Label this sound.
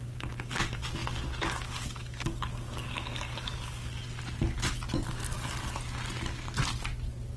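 slime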